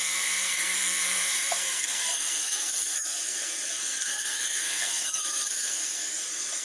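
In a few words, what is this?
torch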